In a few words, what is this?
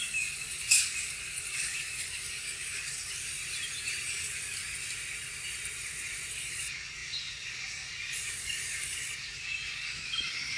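plastic handling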